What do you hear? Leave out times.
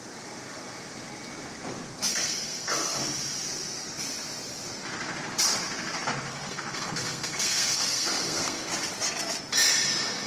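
CNC amorphous core cutting machine running its automatic cutting cycle.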